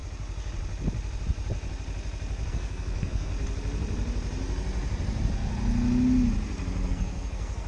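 2013 Kawasaki Ninja 300's parallel-twin engine running at low revs, then pulling away. The revs rise from about three seconds in and drop suddenly about six seconds in.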